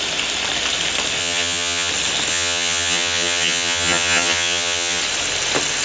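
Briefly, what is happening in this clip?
Bacon and cheese sizzling inside a closed stovetop hot sandwich maker over a gas flame: a steady hiss full of fine crackles.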